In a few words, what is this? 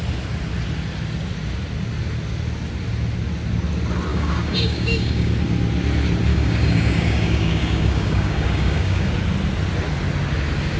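traffic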